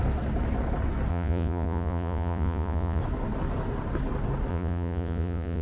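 Wind buffeting the camera's microphone: a steady, loud low rumble.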